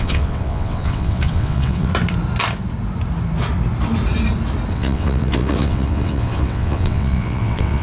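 Scattered light metallic clicks and scrapes, one sharper about two and a half seconds in, as the kerosene heater's burner chimney is handled by its knob and lifted to show the flame, over a steady low rumble.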